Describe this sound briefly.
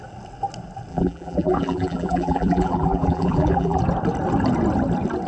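Scuba regulator breathing underwater, close to the microphone.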